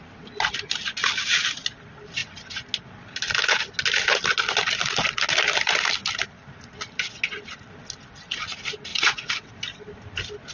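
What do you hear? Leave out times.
A set of protective pads being handled: mesh fabric, straps and hard plastic caps.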